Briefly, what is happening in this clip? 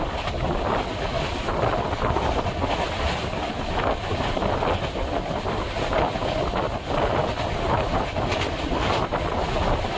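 Passenger train coach running along the track, heard from on board: a steady rumble of wheels on rails with frequent clicks and clatter from the rail joints.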